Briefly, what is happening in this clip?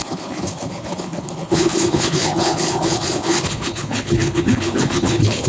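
Plastic model car body parts being sanded: a dry rubbing and scraping with a few sharp knocks.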